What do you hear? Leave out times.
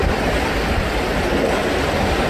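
Sea waves washing and swirling around dark volcanic shore rocks, a steady surf noise.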